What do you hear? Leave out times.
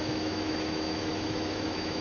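Cessna 172's piston engine and propeller running steadily at full power during the takeoff roll, heard from inside the cabin as a steady hum.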